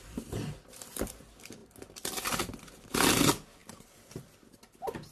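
Packaging on a cardboard parcel being torn open: two ripping tears, the second about two and a half seconds in and the loudest, with rustling and handling noises around them.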